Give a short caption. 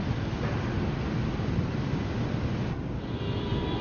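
Metro train rumbling in an underground station.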